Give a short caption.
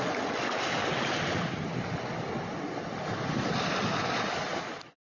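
Sea surf.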